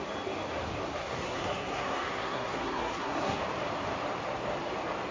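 Standard-gauge electric toy trains running on three-rail track: a steady rolling rumble of wheels and motors as passenger cars pass.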